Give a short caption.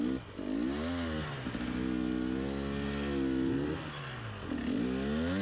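Dirt bike engine running under load, its pitch climbing and dropping back several times as the throttle is opened and closed.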